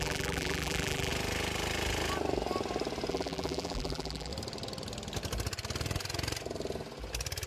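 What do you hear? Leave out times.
Engine of a small wooden river boat running steadily while under way.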